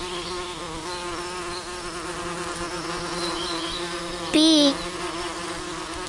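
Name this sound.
bee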